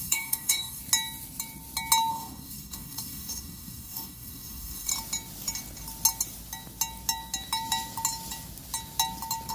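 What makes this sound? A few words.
sheep bell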